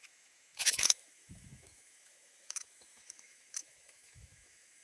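Scattered handling noises: a short scraping rustle about a second in, then two dull thumps and a few light clicks.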